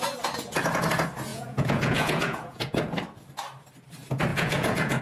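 Rapid metallic clicking and rattling in four short bursts, from steel reinforcing bars and tie wire being handled and worked with a hook tool.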